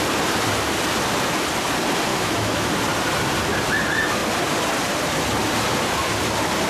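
Steady rush of falling water.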